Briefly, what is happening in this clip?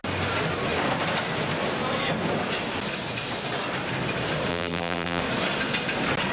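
Steady, dense rattling and hiss of a fish-auction conveyor line carrying plastic crates, mixed with the noise of a busy hall.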